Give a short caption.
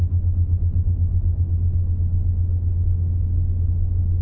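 Steady low binaural-beat hum pitched around 100 Hz, with a fine rapid flutter. It is meant to make a 7.83 Hz beat, the Schumann resonance, between the ears.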